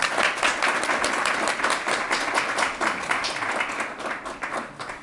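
Audience applauding: a dense patter of hand claps that thins out and dies away near the end.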